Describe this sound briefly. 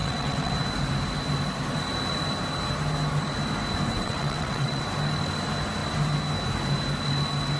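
Twin-screw food extruder line for snack pellets running: a steady machine hum with a constant thin high whine over it.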